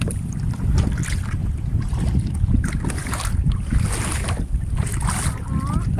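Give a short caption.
Wind buffeting the microphone on a paddled kayak, with intermittent splashes of water from the paddle strokes.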